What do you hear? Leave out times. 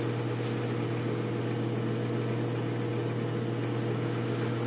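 Atlas 618 metal lathe running at steady speed with a constant motor and drive hum, as a ball turning attachment cuts the spinning metal knob; a higher whine comes and goes several times.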